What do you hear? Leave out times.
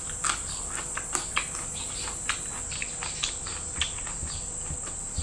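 Close-up eating sounds of a raw yardlong bean being bitten and chewed.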